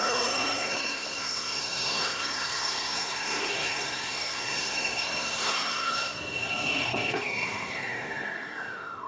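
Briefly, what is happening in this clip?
SawStop table saw running at full speed while a board is pushed through the blade for a rip cut.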